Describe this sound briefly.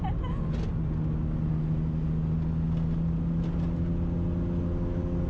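Daihatsu Mira Turbo's 660 cc turbocharged three-cylinder engine pulling at a steady note, heard from inside the cabin over road noise.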